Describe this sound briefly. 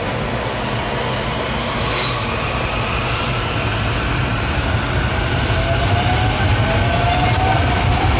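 SEPTA electric commuter train getting under way and running past on the rails.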